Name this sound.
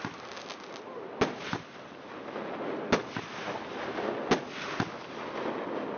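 fireworks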